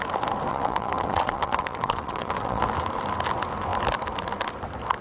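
Water falling from above and splashing directly onto a phone held in it: a dense rush of water thick with drop and splatter impacts on the microphone. It cuts off suddenly near the end.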